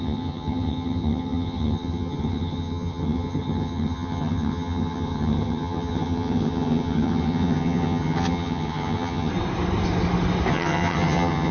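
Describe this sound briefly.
Truck's Cummins N14 diesel engine pulling a load of sand.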